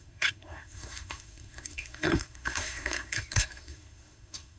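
Handling noise: a series of clicks, knocks and rustles. The loudest cluster comes about two seconds in, and two sharp clicks follow close together just after the middle.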